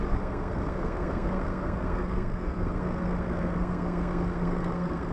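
Steady wind and tyre noise from riding a Lyric Graffiti e-bike on asphalt, with a steady low hum that sinks slightly in pitch.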